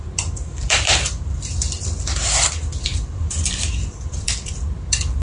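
Box cutter slicing and tearing through packing tape and bubble wrap: a series of short, scratchy rips and crinkles, the sharpest a little past half a second in.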